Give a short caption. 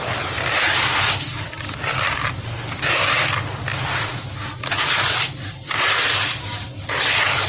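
Crunchy stone chunks being crushed and crumbling into a bowl of water.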